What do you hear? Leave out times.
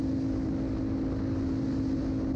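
Yamaha Raptor 700R's single-cylinder four-stroke engine running at a steady cruising speed, its pitch holding nearly constant throughout.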